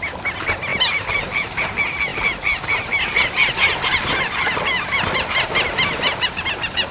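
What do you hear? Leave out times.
Birds giving loud, harsh calls in rapid repeated series, in two bouts.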